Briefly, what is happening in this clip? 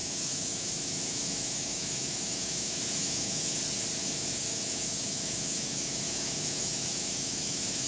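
Compressed-air gravity-feed spray gun spraying primer onto a plastic motorcycle fairing: a steady hiss over a low steady hum.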